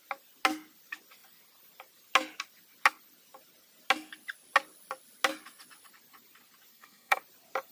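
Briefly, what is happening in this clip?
Bamboo being knocked and cut with a hand tool.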